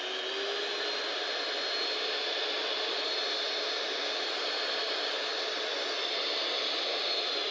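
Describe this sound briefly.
Imarflex IMX-250 electric hand mixer switched on.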